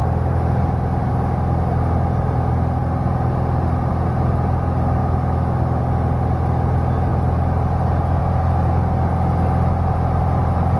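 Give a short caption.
Cockpit noise of a small single-engine piston airplane in cruise flight: a steady, loud engine and propeller drone with wind noise over the cabin.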